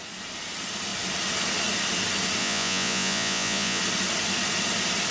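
Side channel blower just switched on, spinning up at fixed mains speed: a broad rushing air hiss builds over about two seconds and then holds steady as the outlet pressure climbs toward the safety valve's 170 mbar setting.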